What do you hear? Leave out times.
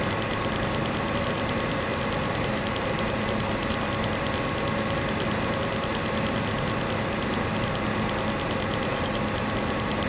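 Tecnam P2002 Sierra's Rotax 912 flat-four engine and propeller running steadily in flight, a constant drone with a steady hum over rushing noise.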